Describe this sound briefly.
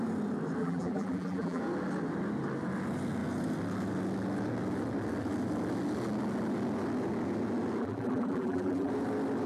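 A pack of BriSCA F1 stock cars' V8 engines racing, their overlapping engine notes rising and falling in waves as the cars lap the oval.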